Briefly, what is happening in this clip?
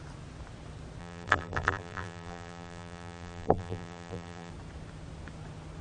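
Handling gear and a just-landed fish on a bass boat's deck.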